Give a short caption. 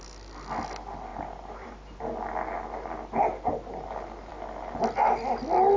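A baby's wordless vocal sounds in several short bursts.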